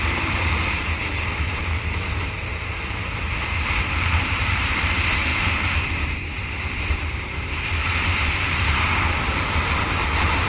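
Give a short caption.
Wind rushing over the microphone of a camera mounted on a sport motorcycle at speed. The engine is heard faintly underneath.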